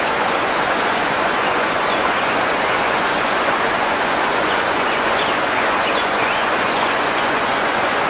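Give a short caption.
Mountain creek flowing: a steady rush of water, with faint small splashes here and there.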